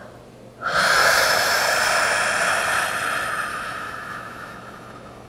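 A woman's long, audible breath, close to the microphone. It starts suddenly about half a second in as a soft hiss and fades out over about four seconds.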